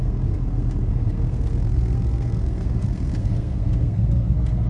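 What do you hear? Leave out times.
Steady low rumble of a car's engine and tyres heard from inside the cabin as it is driven slowly, with a few faint ticks.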